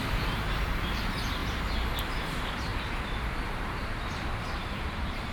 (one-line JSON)
{"title": "Minsheng E. Rd., Songshan Dist. - on the Road", "date": "2014-02-08 13:34:00", "description": "walking on the Road, Traffic Sound, Birds singing, Binaural recordings, Zoom H4n+ Soundman OKM II", "latitude": "25.06", "longitude": "121.54", "timezone": "Asia/Taipei"}